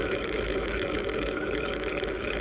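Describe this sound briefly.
Steady road-traffic noise from cars and motorbikes on a busy road, with wind rumbling on the microphone of a camera mounted on a moving bicycle.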